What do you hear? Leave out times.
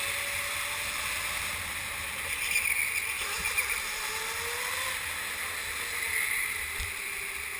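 Go-kart motor running on the track, its whine rising and falling in pitch as the kart speeds up on the straights and slows into the corners, over a steady low rumble of wind on the onboard camera.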